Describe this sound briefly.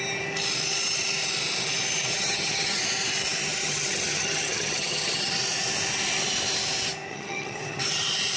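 Steel sickle blade being ground on a belt-driven abrasive grinding wheel: a steady, harsh grinding hiss of steel on stone over the constant hum of the running machine.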